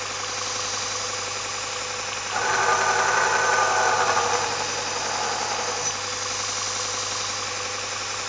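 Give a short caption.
A Sorby ProEdge belt linisher runs with a steady hum while a carving axe in a grinding jig is passed along its final, finest belt.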